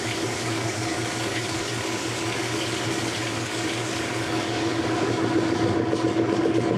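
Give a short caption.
Whirlpool Direct Drive top-loading washer filling for a rinse with water rushing into the tub.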